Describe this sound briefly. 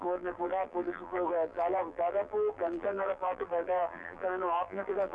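A man speaking continuously over a telephone line, his voice thin and phone-quality.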